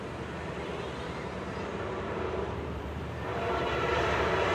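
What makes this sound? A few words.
passenger train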